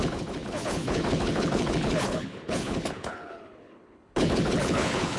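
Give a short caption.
Automatic gunfire in two long, rapid bursts.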